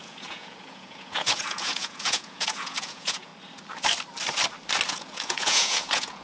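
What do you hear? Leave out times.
Broom on a long pole brushing and scraping across a dry leaf-thatched roof and its bamboo rafters, sweeping down cobwebs: quick, irregular strokes of sharp rustling clicks.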